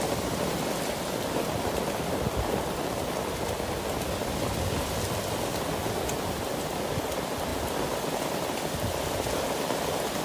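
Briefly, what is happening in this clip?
Heavy rain pouring steadily onto a wet paved street.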